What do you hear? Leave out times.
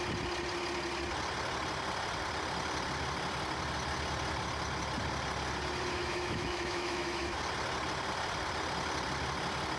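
Fire engine's engine running steadily, mixed with the noise of the fire and wind.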